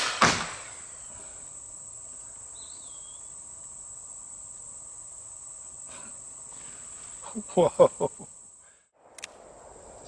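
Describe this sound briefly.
Antique Colt Single Action Army revolver firing blackpowder .45 Long Colt cartridges.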